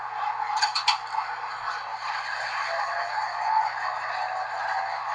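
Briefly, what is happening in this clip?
Running noise of a Class 201 'Hastings' diesel-electric multiple unit heard inside its rear cab: a steady rumble and rattle of wheels on rail.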